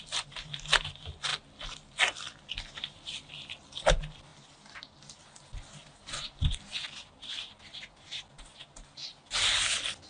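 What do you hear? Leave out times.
Gloved hands working soft dough on a floured wooden board and baking sheet: scattered soft taps, pats and rubbing.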